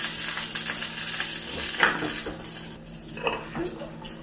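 Metal ladle scooping soup from a stainless steel pot and pouring it into a ceramic bowl: scraping and clinking against the pot, with liquid splashing. A sharp clink about two seconds in.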